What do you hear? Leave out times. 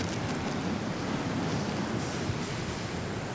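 Hurricane-force wind with wind-driven rain, a loud, steady rushing noise with wind buffeting the microphone.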